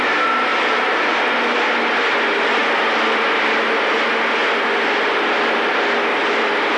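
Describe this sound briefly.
Diesel vehicle engine running at full throttle in direct gear, loaded by a chassis dynamometer during a fuel-consumption test.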